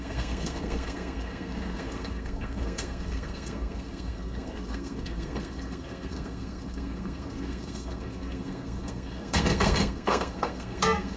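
A pot of greens bubbling on the stove at the boil, over a steady low hum. About nine and a half seconds in comes a burst of clatter and a few knocks, the last with a short ring.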